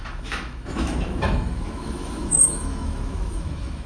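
Elevator's automatic sliding doors opening, with a few clicks as they start and a low rumble from the door operator as they travel. A brief high-pitched squeak comes about two and a half seconds in.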